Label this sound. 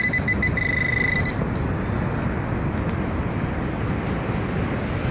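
pinpointer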